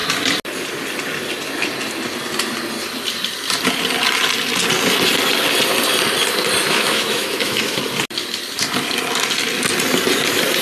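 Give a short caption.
Hornby OO gauge model steam locomotive running on the layout track: the electric motor whirs and the wheels click steadily over rail joints and points.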